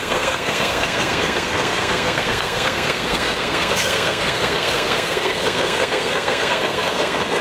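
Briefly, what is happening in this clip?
Open-top hopper cars of a CSX coke train rolling past close by, a steady noise of steel wheels running on the rails that holds unchanged.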